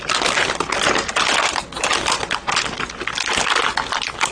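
Plastic potato chip bag crinkling and crackling as it is handled and rummaged through, in dense irregular crackles that start a moment in and stop just before the end.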